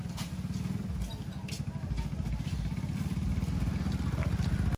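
Motorbike engine running loud and steady with a rapid, even low pulse, cutting off abruptly shortly before the end.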